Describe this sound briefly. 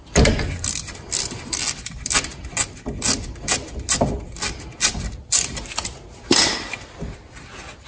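Small metal hand-tool work on ATV front suspension hardware.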